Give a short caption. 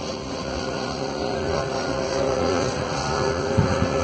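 Zagi flying-wing RC model plane's motor and propeller running in flight overhead, a steady whine whose pitch drifts slightly as it passes.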